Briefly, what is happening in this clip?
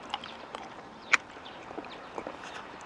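Close-miked eating: chewing and mouth sounds on stir-fried pork and peppers and soft steamed buns, with chopsticks clicking against the dishes. The sounds come in irregular bursts.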